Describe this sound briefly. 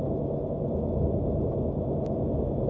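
Steady engine drone and road noise inside a semi-truck's cab cruising at highway speed, with a constant low hum.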